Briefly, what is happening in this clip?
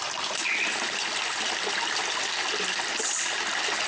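Shallow rocky forest stream trickling, a steady water sound.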